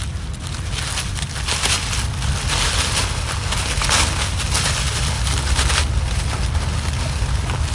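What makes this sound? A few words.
leaf rustling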